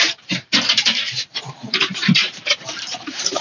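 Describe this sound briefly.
A dog panting and moving about, in a string of short irregular rustling, breathy bursts.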